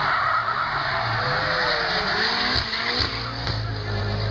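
Drift car sliding sideways with its tyres screeching steadily, the car's engine running underneath.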